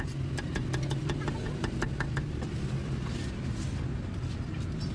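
Cleaver chopping roast pork belly on a thick wooden chopping block: sharp irregular knocks, two or three a second, fewer after about three seconds. Under them runs a steady low hum.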